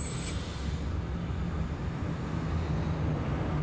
Soundscapes > Urban
Recording of an old passenger train with mechanical clatter, rhythmic wheel sounds and atmospheric rail ambience. Recorded on Zoom H4n Pro (stock mic) Main sound recorded at: #0:10 train going towards station (end of railway) #1:00 same train going back
old, sounds, ambience, vintage, railway, field, industrial, soundscape, passenger, passing, railroad, recording, train, journey, tracks, transportation, wheels, environment, travel, mechanical, locomotive, transport